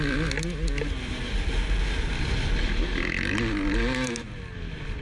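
2007 Yamaha YZ250 two-stroke dirt bike engine revving up and down as the throttle is worked on a motocross track, its pitch rising and falling again and again, with a brief let-off about four and a half seconds in.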